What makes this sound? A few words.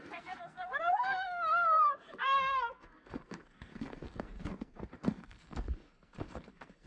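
people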